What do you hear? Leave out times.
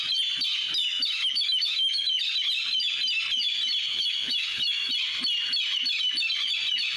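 Barred rail calls in a continuous run of rapid, harsh, repeated notes.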